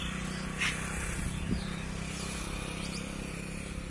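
Steady low mechanical hum over a background haze, with a few short high chirps and one sharp click about a second in.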